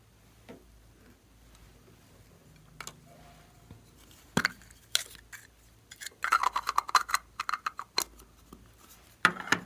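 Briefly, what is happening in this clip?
Small clicks and taps of plastic makeup containers being handled and opened: a lipstick tube, a round compact and a nail polish bottle.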